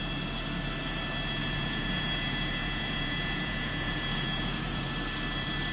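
News helicopter's turbine and rotors running steadily, heard through the crew's cabin microphone: an even rush with several steady high-pitched whining tones over it.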